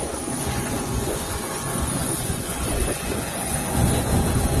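Aircraft engine noise on an airport apron: a steady, uneven low rumble with a thin, constant high whine over it.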